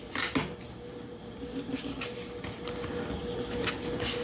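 Tarot and oracle cards being handled and drawn: two sharp card clicks about half a second in, then scattered lighter clicks and slides of cardstock, over a steady faint hum.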